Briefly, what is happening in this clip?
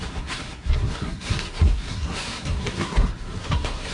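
Footsteps thudding up carpeted stairs while a large cardboard TV box, carried upright, rubs and scrapes as it goes.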